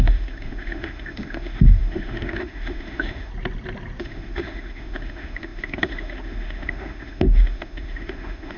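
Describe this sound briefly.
Plastic kayak being paddled on calm water: steady splashing and dripping from the paddle strokes, with many small ticks and a few sharp knocks.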